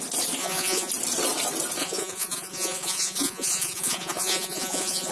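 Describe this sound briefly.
Tap water running into a stainless steel sink as a plastic cutting board is rinsed under it, the splashing changing as the board is moved.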